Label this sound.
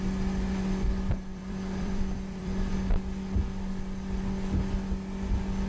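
outboard motor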